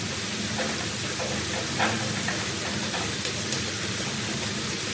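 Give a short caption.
Potato strips deep-frying in hot oil in a wok: a steady sizzle with scattered small pops and crackles.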